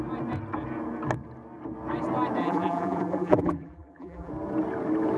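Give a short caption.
Outboard engine of an OSY-400 race boat running at low speed.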